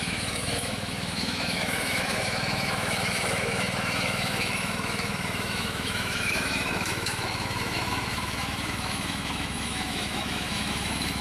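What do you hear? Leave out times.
Small Briggs & Stratton engine on a homemade walk-behind lawnmower, running steadily as it is pushed across the grass mowing.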